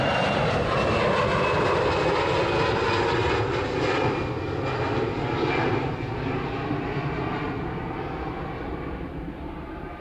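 Twin-engine Airbus A320-family airliner climbing away after takeoff. Its jet engine noise is loudest at first and fades steadily as it departs, with a whine that slides down in pitch.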